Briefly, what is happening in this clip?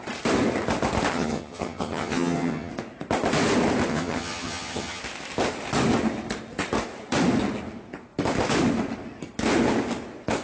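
Firecrackers going off on the road.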